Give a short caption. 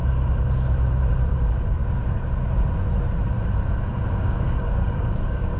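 Semi-truck's diesel engine running steadily with road noise while driving, heard from inside the cab.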